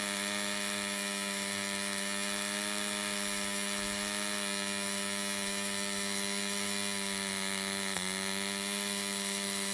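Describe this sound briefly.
1945 French Stab 1.25 cc model diesel engine, freshly primed, giving a few sharp pops as it is turned over.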